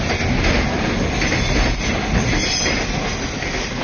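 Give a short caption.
Container freight wagons rolling past close by with wheel squeal and clatter.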